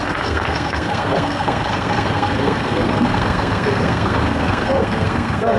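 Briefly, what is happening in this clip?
Vintage double-decker bus engine running low and steady as the bus moves off slowly.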